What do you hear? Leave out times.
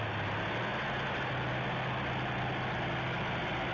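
Tank engine running loud and heavy as the tank crushes a car, its pitch shifting up and down several times as it works.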